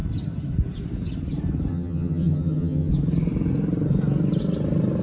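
A vehicle engine's low, steady drone, growing gradually louder as it draws near.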